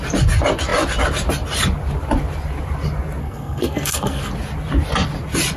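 Cloth rag rubbing and wiping across a glass door pane in short, irregular scrubbing strokes.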